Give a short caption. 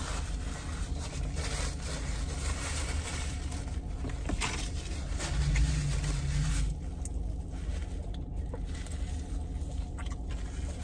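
Paper napkin and burger wrapper being handled.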